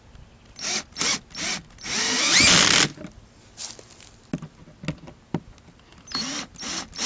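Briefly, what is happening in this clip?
Cordless drill/driver driving screws into a plastic mower cover, its motor whining up in many short trigger pulses in quick succession. Each group ends in a longer, louder run as a screw is driven home.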